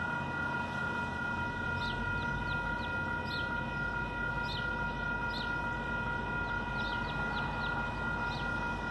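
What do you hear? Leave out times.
Railroad crossing warning bell ringing continuously, with the flashing crossing signals active.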